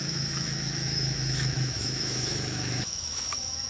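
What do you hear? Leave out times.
Outdoor rural ambience under a steady high-pitched insect drone.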